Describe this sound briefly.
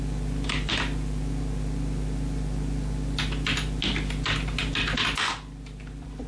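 Typing on a computer keyboard: a few scattered keystrokes.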